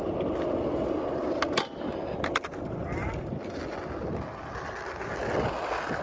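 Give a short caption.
Skateboards rolling on smooth concrete, with grinds and slides along a concrete ledge and a metal flat rail. Sharp clacks of tails popping and boards landing come at irregular intervals.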